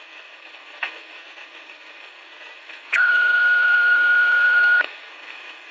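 Answering machine beep: one loud, steady high tone lasting about two seconds, starting about three seconds in. Before and after it, the steady hiss of a worn cassette tape copy, with a faint click about a second in.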